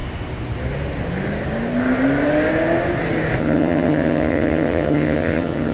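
A road vehicle accelerating, its engine note climbing in pitch three times and dropping back between climbs, growing louder toward the end.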